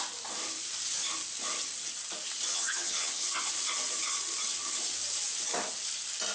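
Spice paste and chopped tomatoes sizzling steadily as they fry in a kadai, with a metal spatula stirring and scraping against the pan in repeated strokes.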